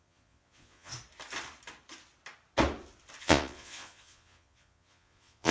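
Black plastic worm bins being handled and knocked: rustling and light clatter, then three loud hollow thuds about two and a half, three and a half and five and a half seconds in.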